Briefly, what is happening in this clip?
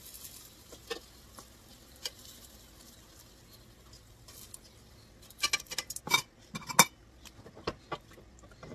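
Cooking utensils knocking and clinking against a frying pan and a cooking pot, in many separate irregular strikes, as fried pakoras are lifted out of the hot oil and dropped into curry gravy.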